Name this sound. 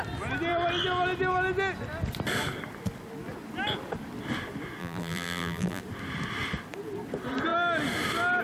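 shouting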